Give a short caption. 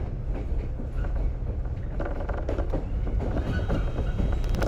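JR 415 series electric multiple unit running, heard from inside the car: a steady rumble of wheels on rail with clicking over the rail joints.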